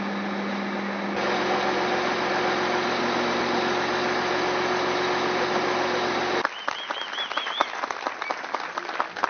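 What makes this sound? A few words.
truck engine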